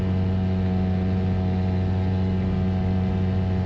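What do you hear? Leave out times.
Hangkai 6 hp outboard motor running at speed, pushing an inflatable boat: a steady, unchanging engine drone.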